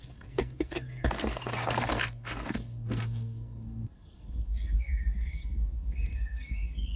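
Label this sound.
baking tray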